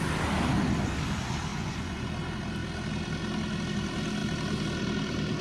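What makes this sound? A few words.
tractor engine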